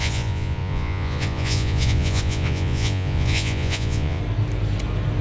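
Crinkly plastic ice-cream wrapper crackling as a hand grabs a frozen stick bar and lifts it out of a freezer, with a cluster of crackles at the start and scattered ones after, over a steady low hum.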